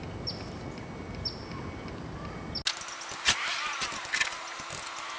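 Outdoor background with short, high, falling bird chirps about once a second. About halfway through it changes abruptly to an irregular clatter of sharp clicks and knocks.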